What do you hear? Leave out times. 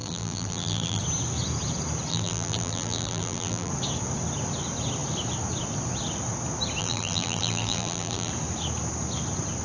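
Nature ambience: a steady high insect trill with birds chirping and calling throughout, over a low steady rumble.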